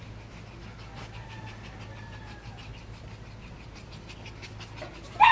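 Chow chow puppies playing, with faint rapid panting and a soft whine early on. Near the end a puppy gives one loud, high yelp lasting about half a second.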